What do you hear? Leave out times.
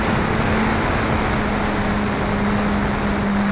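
Radio-controlled model airplane's motor and propeller running steadily, heard from a camera mounted on the plane. The hum shifts slightly in pitch with throttle over a constant rush of wind noise.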